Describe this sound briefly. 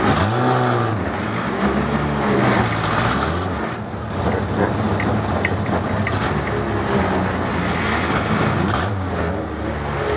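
Stock car engine heard from inside the cockpit, running steadily with the revs dropping and climbing again several times.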